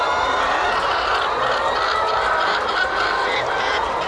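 A large flock of brown laying hens in wire battery cages, many clucking and calling at once in a steady, overlapping chorus.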